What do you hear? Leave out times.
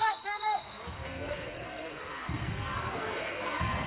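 A basketball being dribbled on a gym court, with sneaker squeaks and the voices of players and spectators echoing in the large hall.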